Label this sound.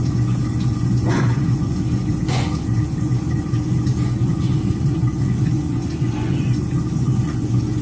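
hum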